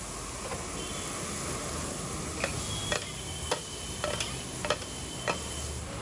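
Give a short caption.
Chopped onion, tomato and capsicum frying in butter in a large metal pan over a gas burner, with a steady sizzle.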